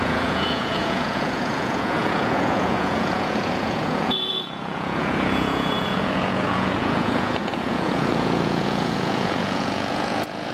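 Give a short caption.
Road traffic noise.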